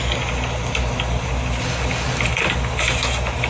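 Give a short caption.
Paper and sticker handling: irregular soft taps, clicks and brief rustles as fingers smooth down paper cut-outs on a journal page, tweezers pick at stickers and the pages are lifted. A faint steady low hum runs underneath.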